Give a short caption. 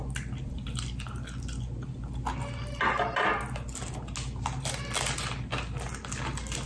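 Close-miked chewing of a crunchy hard-shell taco, full of small crunches and wet mouth clicks.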